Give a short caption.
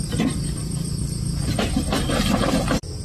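Scattered light knocks and clicks as a metal wok is handled on a bamboo slat floor.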